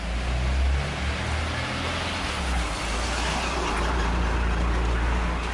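A car driving past, its tyre and engine noise swelling to a peak about three and a half to four and a half seconds in and then fading, over a low rumble on the microphone.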